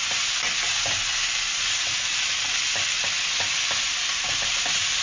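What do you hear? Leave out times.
Bean sprouts and shredded carrot stir-frying in a wok: a steady sizzle, with irregular clicks and scrapes of the spatula tossing them.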